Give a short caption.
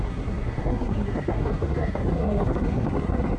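Car driving slowly across a ship's vehicle deck, heard from inside the cabin: a steady low rumble with many small clicks. A faint high tone comes and goes.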